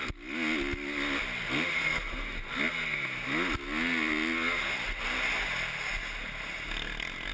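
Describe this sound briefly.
Motocross dirt bike engine heard from a camera mounted on the bike, revving up and falling back again and again as the rider goes through the gears and off the throttle, under a constant rush of wind noise on the microphone.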